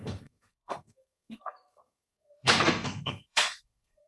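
A few short knocks, then about two and a half seconds in a louder rattling noise lasting about a second, from a door being handled, heard through a video-call microphone across the room.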